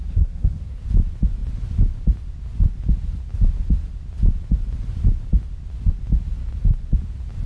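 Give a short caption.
Ford Mustang GT's 5.0 V8 idling.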